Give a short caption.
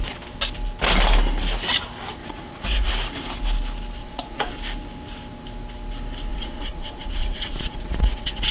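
Paintbrush strokes on a flat card base lying on a paper towel: a run of soft scratchy brushing sounds mixed with handling noises.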